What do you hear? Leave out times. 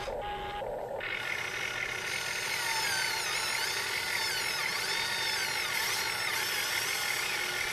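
Electric motors and plastic gearboxes of a radio-controlled model excavator whining as it digs and swings its boom and bucket.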